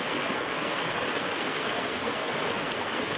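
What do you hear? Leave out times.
Stream water rushing steadily over rocks.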